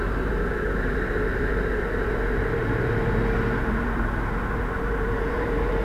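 Steady road and engine noise of a car driving along a highway, heard from inside the cabin: an even rumble and hiss with a faint steady hum.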